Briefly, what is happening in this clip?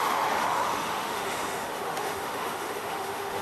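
Street traffic heard while cycling.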